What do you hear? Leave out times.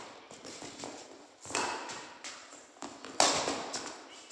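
Badminton rally.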